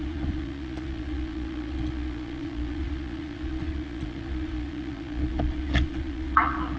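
A steady low hum on an open microphone, with low rumble and scattered faint clicks. A person's voice sounds briefly near the end.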